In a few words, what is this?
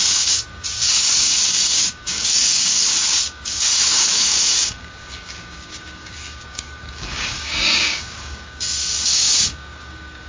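airbrush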